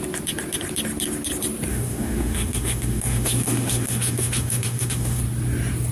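Drawing strokes on paper: a run of irregular light clicks and scratches, several a second. A low steady hum comes in about one and a half seconds in.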